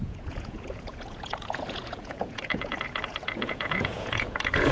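Fishing reel clicking rapidly with a thin steady whine under the clicks, then a loud knock near the end.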